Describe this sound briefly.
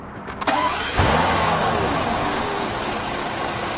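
Bentley Bentayga's twin-turbocharged 6.0-litre W12 engine idling just after start-up.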